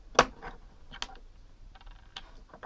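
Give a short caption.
LEGO bricks being handled and pressed together: scattered sharp plastic clicks and rubbing.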